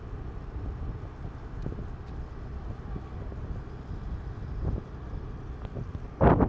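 Wind buffeting the microphone over the low rumble of a moving scooter, with one loud bump near the end.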